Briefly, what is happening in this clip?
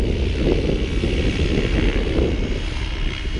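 Wind buffeting the microphone, with the faint whine of a GAUI X7 RC helicopter flying some way off.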